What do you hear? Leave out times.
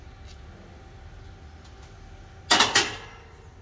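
Steel gate of an Arrowquip Q Catch MKII cattle crush being swung shut and latched.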